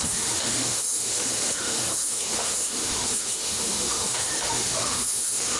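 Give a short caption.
Automatic granule weighing and bottle-filling machine running.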